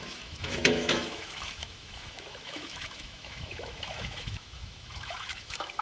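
Water sloshing and trickling as pieces of raw tuna are washed by hand in a large aluminium pot of water, with one short knock about half a second in.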